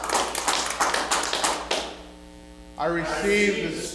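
Hands clapping in a quick, uneven run for about two seconds, then stopping; a man's voice comes back about three seconds in.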